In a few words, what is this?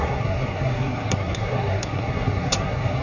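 plastic enclosure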